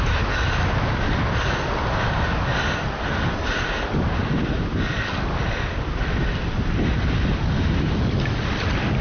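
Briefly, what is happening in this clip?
Wind rumbling on the microphone over shallow sea water lapping.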